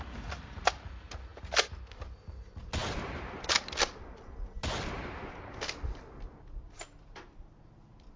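An irregular series of sharp gunshot-like pops, about ten in all. The two loudest, about 3 and 5 seconds in, carry a short rushing tail. A steady low rumble runs beneath.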